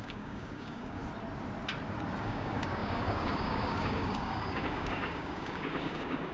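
A passing vehicle, its noise swelling to a peak about halfway through and then fading, with faint footsteps over it.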